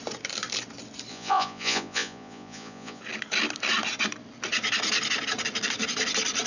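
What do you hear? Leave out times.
Razor-blade scraper scraping old sealant off a sink's drain flange in short rubbing strokes.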